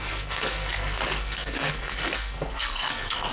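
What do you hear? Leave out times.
Close-miked eating sounds: biting and chewing a clear, seed-filled sweet, with a dense, uneven run of small wet crackles and crunches, over a steady low hum.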